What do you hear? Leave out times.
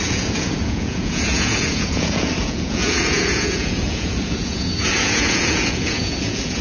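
Freight train's hopper wagons running past at speed: a steady rumble and rattle of wheels on rails.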